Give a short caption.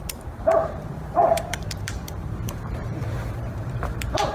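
A dog barking three short times, over scattered light clicks and a low steady rumble.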